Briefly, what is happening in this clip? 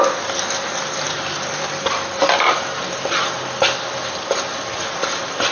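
A wooden spatula scrapes and taps around a nonstick wok, stirring chili powder and turmeric into shallots, garlic and ginger frying in hot oil. The irregular scrapes sit over a steady sizzle.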